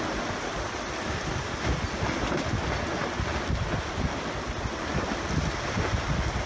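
Steady hiss of squall wind and sea around a sailboat under spinnaker, with gusts buffeting the microphone.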